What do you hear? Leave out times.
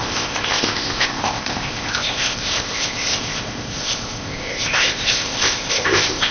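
A spatula stirring and scraping crumbled sausage and flour in a hot electric skillet, with irregular scrapes and taps against the pan over a light sizzle.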